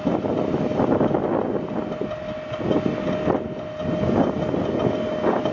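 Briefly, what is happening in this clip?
Machinery running with a steady whine.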